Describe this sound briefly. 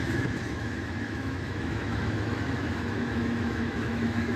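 Norfolk Southern coal train rolling past at close range: a steady rumble of hopper-car wheels clacking over the rail joints.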